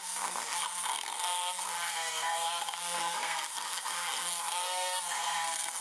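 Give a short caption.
DeWalt 20V cordless reciprocating saw with a bi-metal blade sawing through the hardened strip steel of a Catstrap on an exhaust pipe.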